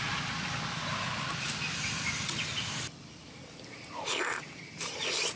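Steady outdoor background noise that cuts off about two and a half seconds in. Then close-up eating sounds of a man biting and slurping a shrimp dipped in chili sauce: two loud wet mouth sounds about a second apart.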